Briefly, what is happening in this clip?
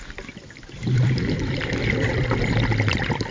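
Scuba diver breathing through a regulator, heard underwater through a camera's waterproof housing.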